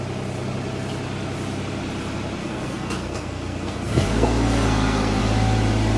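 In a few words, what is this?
engine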